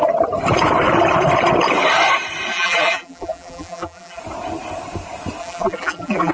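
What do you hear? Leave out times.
Scuba diver's exhaled bubbles gurgling and rushing from the breathing regulator underwater, heard up close. Two long stretches of bubbling.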